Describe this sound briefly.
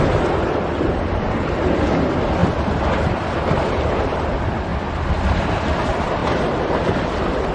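Black Sea waves washing in and breaking over a boulder breakwater.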